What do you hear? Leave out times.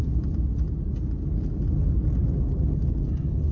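A vehicle driving along a road, with a steady low rumble of engine and road noise.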